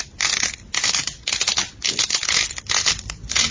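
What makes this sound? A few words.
slime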